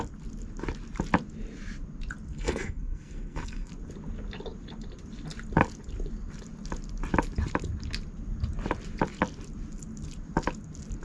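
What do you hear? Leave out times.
Close-up eating sounds: a meal of rice, red lentils and potato curry being chewed and crunched.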